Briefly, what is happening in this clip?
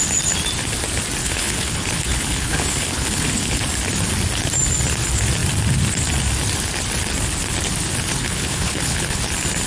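Steady rain falling into a shallow puddle and onto a wet gravel path, a continuous patter with scattered sharper drips.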